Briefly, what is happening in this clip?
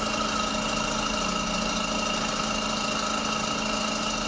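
Dental surgical suction unit running with a steady motor hum and whine while its tip draws blood and saliva from a wisdom-tooth extraction site.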